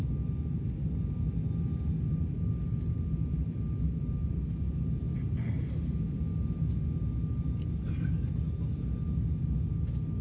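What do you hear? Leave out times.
Cabin noise inside a US-Bangla ATR 72 turboprop in flight: a loud, steady low drone of the engines and airflow, with a faint steady higher hum held above it.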